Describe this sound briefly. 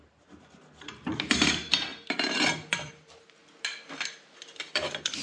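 Copper pipe being handled and worked by hand.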